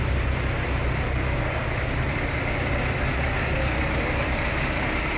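An engine running steadily: an even low hum under a constant hiss.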